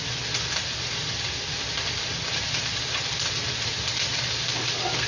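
Chopped onions, red pepper, garlic and ginger sautéing in olive oil in a nonstick skillet, sizzling steadily with a few faint pops.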